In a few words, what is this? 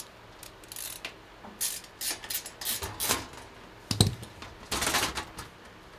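PC case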